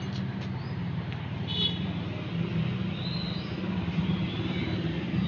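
A motor vehicle engine running steadily nearby: an even, low rumble.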